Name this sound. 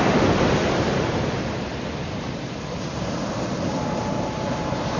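ocean surf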